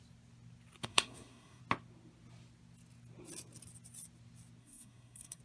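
Paper strips being handled and wound around a plastic cotton swab: three sharp clicks about a second in, then a stretch of crisp paper rustling and crinkling.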